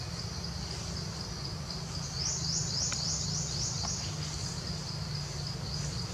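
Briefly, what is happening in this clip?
Forest insects droning steadily at a high pitch.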